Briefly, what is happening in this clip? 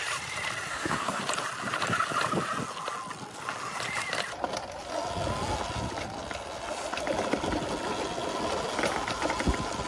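Segway X260 electric dirt bike ridden over a rough dirt trail: steady riding noise with rattles and knocks from the bike jolting over bumps.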